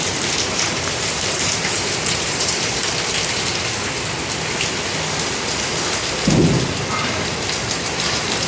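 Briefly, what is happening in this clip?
Heavy rain pouring steadily.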